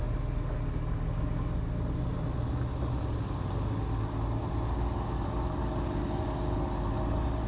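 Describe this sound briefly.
Ram 1500 TRX's supercharged 6.2-litre V8 running at low revs as the truck crawls along a gravel trail, with the engines of following trucks underneath. The engine note lifts briefly a couple of times.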